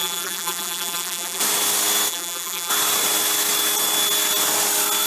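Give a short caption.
Pressure washer running, its jet spraying water through the aluminium fins of a vehicle heater core: a steady hiss of spray over the steady hum of the washer's motor and pump.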